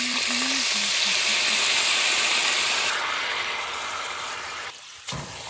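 Salmon sizzling hard in a hot pan as soy sauce and honey are poured on. The loud frying starts suddenly and eases off over several seconds.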